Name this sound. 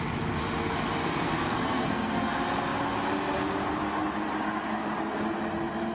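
truck engine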